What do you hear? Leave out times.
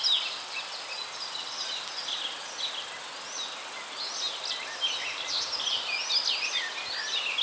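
Songbirds singing: a dense run of short chirps and trills from several birds, over a faint steady outdoor hiss.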